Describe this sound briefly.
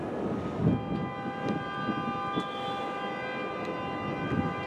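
NYC Subway R62A train on elevated track: its horn sounds in two long blasts over the rumble of the train.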